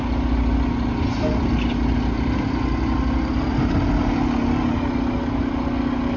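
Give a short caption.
Mack LR garbage truck's engine running steadily while it stands with its Labrie side-loader body and Rotac cart tipper working, broken by several sharp clunks and bangs of carts and the tipper against the body.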